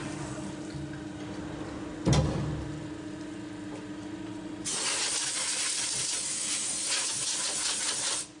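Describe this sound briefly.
CNC lathe running with a steady hum while machining an aluminium disc.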